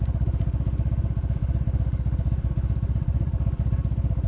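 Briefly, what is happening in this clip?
Honda Magna's 750 cc V4 motorcycle engine running at idle with an even low beat.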